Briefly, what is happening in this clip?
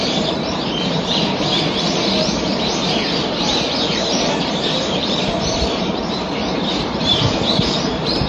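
A chorus of small songbirds chirping and twittering continuously, with many short high calls overlapping.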